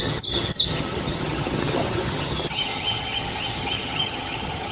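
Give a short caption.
Wild songbirds singing.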